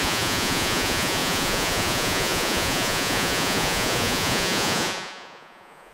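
A 10 kN hybrid rocket engine firing on a test stand, a loud steady rushing noise with no pitch. It stops about five seconds in, dying away quickly as the engine shuts down.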